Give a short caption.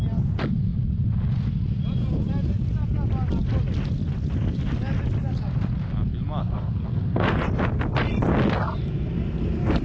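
Wind buffeting the microphone with a dense low rumble, ATV engines running and people talking in the background.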